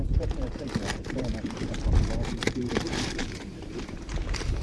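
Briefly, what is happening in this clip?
Plastic bags of soft-plastic fishing baits crinkling and rustling as they are handled and dug through.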